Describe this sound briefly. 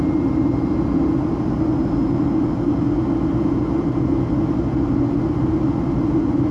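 Rolls-Royce RB211-535E4B turbofan of a Boeing 757-200 heard from inside the cabin at a window seat in flight: a loud, steady drone with a strong low hum, and faint high tones that drift slowly in pitch.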